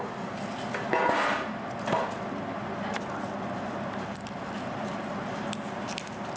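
Coarse rock salt grains crunching and shifting as hands turn the pork pieces and pack salt around them in a stainless steel tray, with a few sharper scrapes and clicks, as the pork is dry-salted for curing.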